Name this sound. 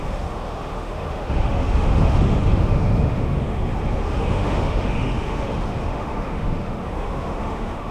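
motorcycle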